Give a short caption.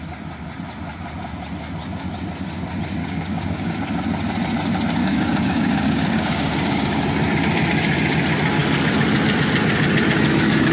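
A pair of diesel locomotives runs hard as it hauls an express train past.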